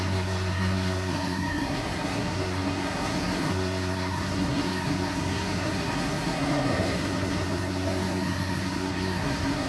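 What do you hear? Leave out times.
John Deere 3025e compact tractor's three-cylinder diesel engine running steadily at an even pitch under load, driving an 8-foot Del Morino rear finish mower through tall grass.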